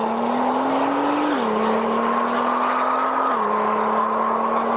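Car engine pulling hard under acceleration, its pitch climbing slowly and dropping sharply at two upshifts, about one and a half seconds in and again about three and a half seconds in.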